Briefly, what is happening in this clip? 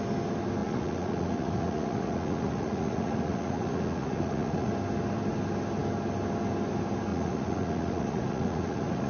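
Samsung Crystal Blue WW10H9600EW front-loading washing machine running at a steady speed, most likely in its spin: an even motor hum with several steady tones and a light hiss, no change in pitch or level.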